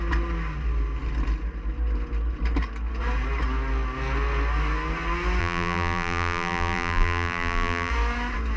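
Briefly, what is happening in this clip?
Race car engine under load, revving up and easing off through corners.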